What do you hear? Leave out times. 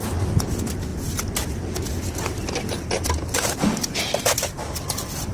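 Small splashes, scrapes and clicks of hands and a trowel working wet cement in shallow standing water.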